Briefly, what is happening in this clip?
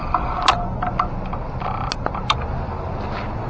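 Street traffic at a junction: a steady low rumble and hum of cars.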